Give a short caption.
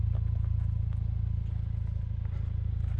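2019 Ford Ranger pickup's engine running steadily at low revs as the truck creeps down a rocky trail, with a few light knocks of loose rock under the tyres.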